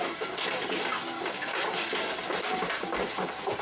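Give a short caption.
Irregular clinking, clicking and light knocking of small hard objects being handled.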